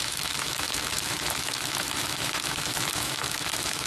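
Egg fried rice sizzling and crackling in a hot wok over high heat, a dense patter of small pops.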